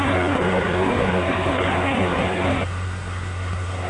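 Steady rushing hum of large-hangar background noise over a constant low drone, its upper hiss cutting off abruptly about three seconds in.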